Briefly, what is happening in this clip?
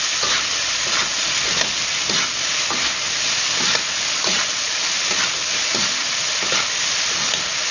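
Jicama and carrot filling sizzling as it is stir-fried in a hot pan.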